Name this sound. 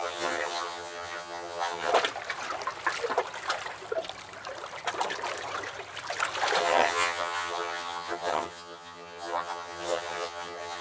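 lapping water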